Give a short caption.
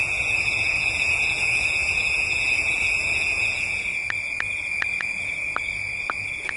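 A steady, high-pitched cricket trill throughout.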